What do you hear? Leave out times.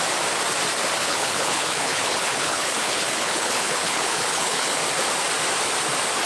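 Mountain stream cascading over mossy boulders: a steady, full rush of tumbling white water.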